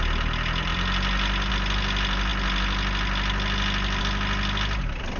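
An engine running steadily; its pitch rises a little about a second in and drops sharply near the end.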